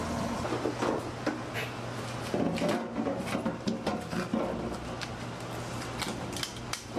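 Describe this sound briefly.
A king crab being handled in a perforated stainless steel steamer basket: scattered knocks and clatter of shell and metal over a steady rushing, watery kitchen noise.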